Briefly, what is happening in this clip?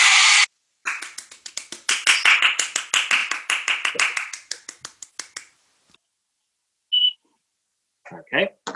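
A few people at home clapping and cheering over a video-call connection.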